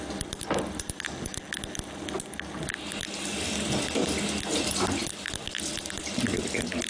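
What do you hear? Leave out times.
Wetted orange silica gel beads crackling: a dense, irregular run of tiny clicks and pops as the beads take up water, warm and crack.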